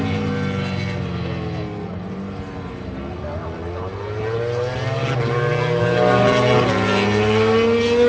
Donington Park Circuit, Derby, United Kingdom - British Motorcycle Grand Prix ... MotoGP ... FP3 ...
British Motorcycle Grand Prix ... MotoGP ... FP3 ... commentary ... Donington ... one point stereo mic to minidisk ...
August 2005